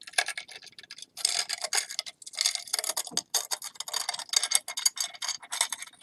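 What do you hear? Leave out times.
Small ceramic shard clicking and grating against the broken rim of a glazed bowl as it is dry-fitted into place by gloved hands.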